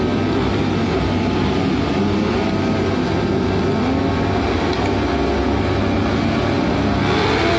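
A grid of sport motorcycles revving on the start line, several engine notes rising and falling together, then launching off the line about six and a half seconds in as the sound swells into full-throttle acceleration.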